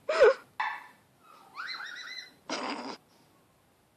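A woman's wordless vocal noises: a sharp, loud yelp, a short grunt, a longer rising squeal and a breathy burst, the strained sounds of clambering into a rope hammock.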